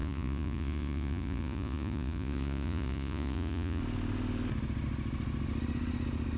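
KTM 1090 Adventure's V-twin engine running steadily at low revs under way on a trail, its note shifting slightly a couple of times.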